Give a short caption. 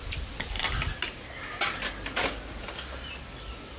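Scattered light clicks and taps, about a dozen at irregular spacing, from steamed freshwater mussel shells and tableware being handled while eating.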